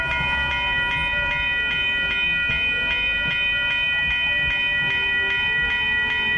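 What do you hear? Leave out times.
Railroad grade-crossing warning bell ringing steadily and rapidly.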